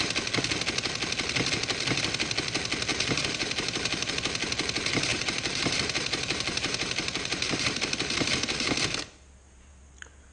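Bohn Contex 55 electromechanical calculator running an automatic division: a rapid, even mechanical clatter of many strokes a second as it repeatedly cycles and shifts its registers. It stops suddenly about nine seconds in, once the quotient is complete.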